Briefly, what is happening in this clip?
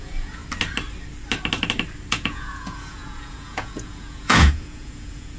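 Buttons on a front-loading washing machine's control panel (model K914WM16) pressed in quick succession, short clicks and beeps as the programme, time and spin settings are changed.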